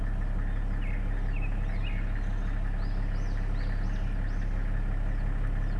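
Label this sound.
songbird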